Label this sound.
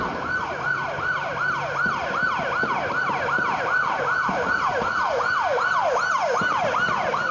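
siren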